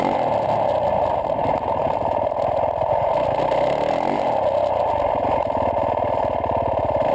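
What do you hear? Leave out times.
Yamaha YZ450F motocross bike's single-cylinder four-stroke engine running as it is ridden along a dirt trail, the engine note rising and falling with the throttle.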